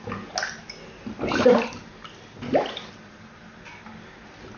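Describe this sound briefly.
Hands moving in a large pot of salt brine, pressing a whole duck under: faint sloshing and dripping water, with a couple of short spoken words.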